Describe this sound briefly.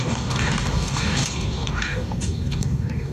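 Rabbits nibbling dry feed sticks, with a few sharp small clicks, while birds call in the background: a few short chirps.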